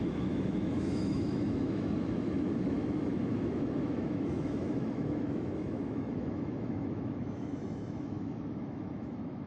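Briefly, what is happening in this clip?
Algiers Metro train pulling out of the station: a loud steady rumble of wheels on rail.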